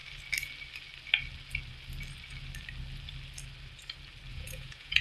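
Frying pan of onions and raw ground beef sizzling faintly, with a few scattered small clicks and crackles over a low steady hum.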